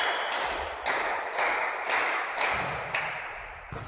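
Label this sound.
clapping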